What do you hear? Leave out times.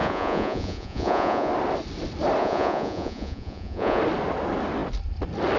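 Wind buffeting the microphone of a weather-balloon payload camera.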